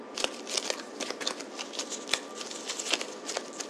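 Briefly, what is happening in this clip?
Hands in disposable gloves squeezing and shaping soft cheese cookie dough around a cream-cheese filling.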